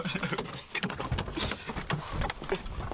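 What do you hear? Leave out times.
Clicks, knocks and rustling of people climbing out of a parked car: a car door being opened and a hand-held camera being knocked about.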